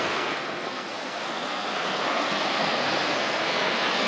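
Sea surf washing onto a beach: a steady rushing wash of waves that eases a little about a second in and builds again.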